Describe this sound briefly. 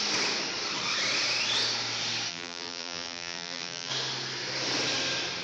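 Onboard sound of a TLR 22 electric 1/10-scale RC buggy lapping a dirt track: a loud, continuous rush of tyre, dirt and drivetrain noise, with low hum tones that come and go.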